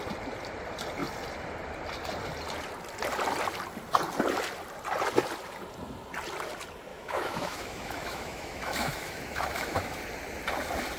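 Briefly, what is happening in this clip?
Feet wading through a shallow, flowing river, each stride splashing, over the steady rush of the stream.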